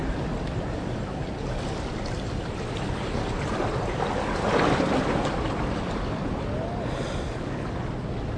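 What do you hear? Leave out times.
Sea waves washing against shore rocks, swelling and easing several times, with wind rumbling on the microphone.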